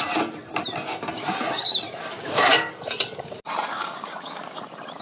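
Metal cooking vessels and utensils clattering and clinking in quick irregular knocks and scrapes, with a few short high squeaks, broken off by an abrupt cut about three and a half seconds in.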